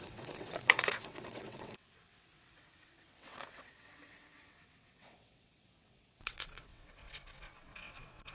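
Marbles rolling and clattering down a cardboard track, knocking against plastic straw pegs in a dense run of quick clicks that cuts off suddenly about two seconds in. It is then quiet until about six and a half seconds in, when lighter scattered clicks of marbles rolling in a wooden groove start up.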